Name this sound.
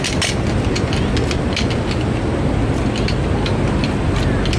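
clicks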